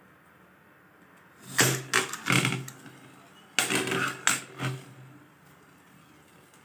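Homemade metal Beybladés spinning tops clashing on a glass plate: two clusters of sharp clacks and clinks, the first about two seconds in and the second about four seconds in, as the tops strike each other and the plate.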